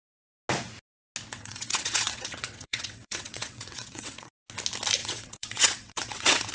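Foil wrapper of a trading card pack crinkling and tearing as it is pulled open by hand: a brief rustle, then an uneven run of crackles, loudest near the end.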